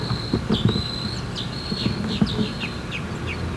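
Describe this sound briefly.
Small birds chirping in the background: rapid short chirps and falling high notes.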